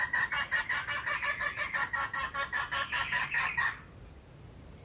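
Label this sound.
chicken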